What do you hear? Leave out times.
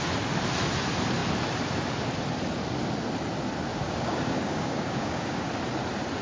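Sea waves breaking and washing up a sandy beach among boulders: a steady rush of surf.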